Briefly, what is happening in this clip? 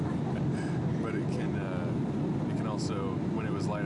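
Steady cabin noise of a Boeing 787 airliner in cruise, the engines and airflow making an even low roar, with faint voices and a few light ticks over it.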